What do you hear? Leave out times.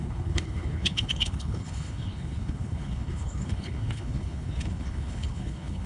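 Light patter of scattered clicks and scratches from a black squirrel's claws on dirt and a wooden board as it moves about with a peanut.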